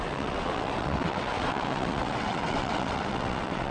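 Surf washing onto the beach in a steady rush, with wind buffeting the microphone.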